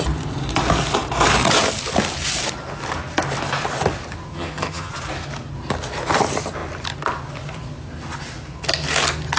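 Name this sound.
handling noise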